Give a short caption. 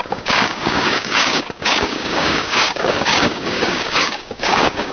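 A snow shovel repeatedly cutting into and scooping packed snow.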